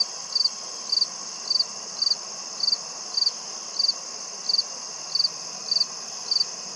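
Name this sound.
cricket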